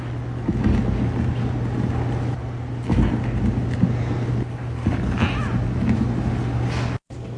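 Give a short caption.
Tap water pouring into a stainless steel sink full of soapy foam, a muffled, irregular gurgle over a steady low hum.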